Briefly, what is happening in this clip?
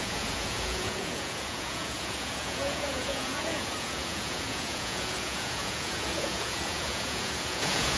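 Steady rushing of a waterfall pouring down a rock face, with faint voices of people in the background.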